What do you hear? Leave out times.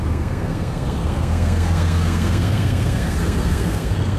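Street traffic.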